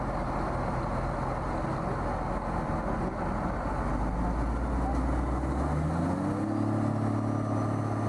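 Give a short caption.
Case IH Quadtrac tracked tractors' diesel engines running steadily.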